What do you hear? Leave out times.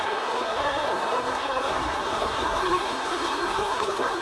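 Homemade screw-cone log splitter running, its spinning threaded steel cone boring into a round of wood and splitting it apart. A steady mechanical grinding with scattered clicks from the wood.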